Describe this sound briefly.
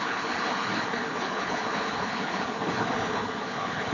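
Rebuilt Bulleid Merchant Navy class 4-6-2 steam locomotive No. 35006 passing along a station platform: a steady running noise of wheels on rails and steam, with scattered faint knocks.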